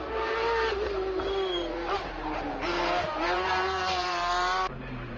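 Race car engine running at high revs through a hairpin. The revs drop about one and a half seconds in, then climb again as it accelerates away. The note cuts off abruptly near the end.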